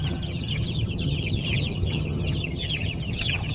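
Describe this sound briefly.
A flock of young kampung chickens peeping continuously: many short, high, falling peeps overlapping at once.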